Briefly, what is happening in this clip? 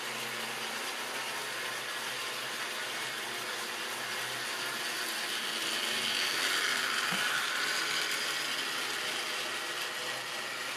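Model railway train running on the layout: the whir of a small electric locomotive motor and the rattle of freight wagon wheels over the track joints.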